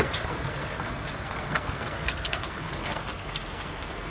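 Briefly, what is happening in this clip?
Rain and hail pelting a semi-truck cab's windshield and roof, heard from inside the cab: a steady wash of rain with many scattered sharp hits.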